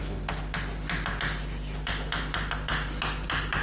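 Chalk writing on a chalkboard: an irregular run of sharp chalk taps and short scratches, about three or four a second.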